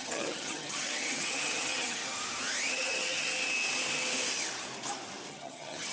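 Electric motors of radio-controlled drift cars whining under throttle. The pitch rises about half a second in, dips briefly, climbs higher and holds, then falls away about two-thirds of the way through, over a steady hiss.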